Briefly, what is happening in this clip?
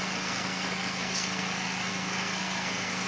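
A small engine or motor running steadily, a constant drone with a low hum.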